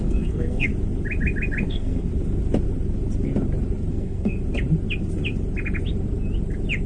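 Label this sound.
bird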